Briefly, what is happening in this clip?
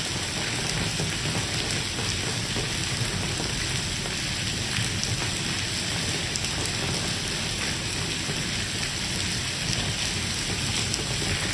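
Heavy rain pouring steadily onto stone paving, with water running over the street surface.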